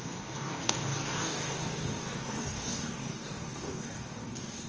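Steady low rumble of a motor vehicle engine running, with a single light click about a second in.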